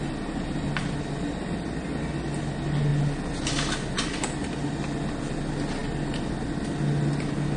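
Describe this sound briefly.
Steady low mechanical hum of background appliances.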